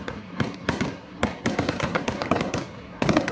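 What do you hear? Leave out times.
Fireworks display.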